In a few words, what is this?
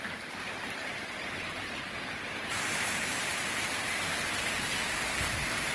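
rain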